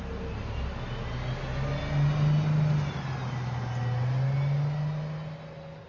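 A motor vehicle's engine running, its pitch rising and falling gently, fading out at the end.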